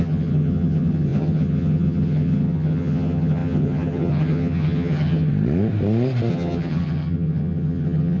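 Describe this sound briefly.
Formula race car engine running at a steady speed.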